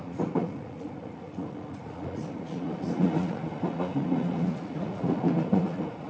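Rhaetian Railway carriage rolling along, heard from inside: a steady rumble with irregular clacks of the wheels over the track, getting somewhat louder after the first few seconds.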